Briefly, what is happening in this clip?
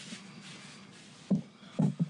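Handling noise from the recording phone being carried and moved: a few sharp knocks and clicks with irregular low rumbling bumps.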